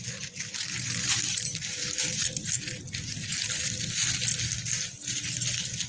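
Dry fallen leaves crunching and rustling under the paws of small dogs walking and sniffing about on leashes, an irregular run of crackles and rustles.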